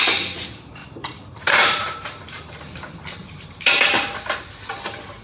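Rubber mallet striking a 26-gauge galvanized sheet-metal tab over the edge of a wooden board: three sharp blows about two seconds apart, with fainter knocks between them. The blows bend the flange past 90 degrees so that it springs back to square.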